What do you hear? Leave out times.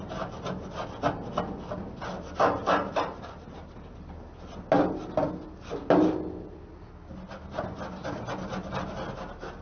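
Grill scraper wrapped in a rag scraping and rubbing along the metal floor and rails of a Blaze gas grill's firebox, loosening baked-on grease and debris. It goes in quick repeated strokes.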